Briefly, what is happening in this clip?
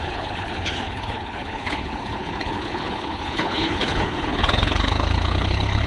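Swaraj 735 FE tractor's three-cylinder diesel engine labouring under load as it hauls a fully loaded sand trolley through soft, rutted sand, its note rising and falling repeatedly with the throttle.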